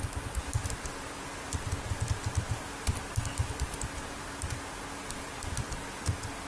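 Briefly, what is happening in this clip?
Computer keyboard typing in several short runs of key clicks with pauses between, over a faint steady hum.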